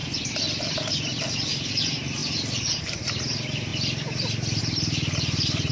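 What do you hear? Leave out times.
Chickens clucking, with a steady high chirping haze of small birds and a few soft knife taps on a wooden chopping board as fish is filleted.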